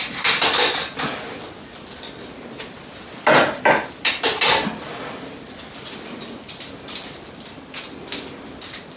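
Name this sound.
shower curtain hooks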